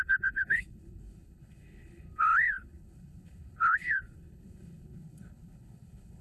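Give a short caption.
A person whistling to call puppies.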